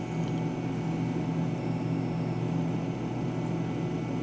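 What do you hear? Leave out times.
A steady low machine hum with several even tones. A few faint sharp clicks come through it as small scissors cut into the leathery eggshells.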